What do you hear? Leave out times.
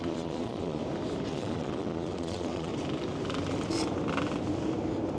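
Riding noise from an electric bike: a steady rush of wind and tyre noise with a faint wavering hum, growing slowly louder, with a few light clicks.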